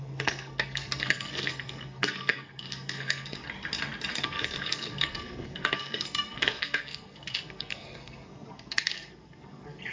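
Kitchen clatter: dishes and cutlery clinking and knocking in quick, irregular clicks. A low steady hum stops about three and a half seconds in.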